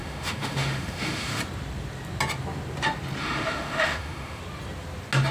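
Long-handled metal spatula stirring and scraping grated carrots in milk in a large iron kadhai, with a few sharp clinks of metal on the pan.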